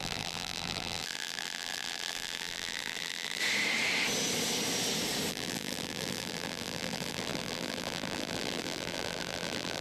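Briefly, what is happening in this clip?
F-35B's F135 jet engine running: a high whine over a steady rush, its tones slowly falling and rising, with the sound changing abruptly several times.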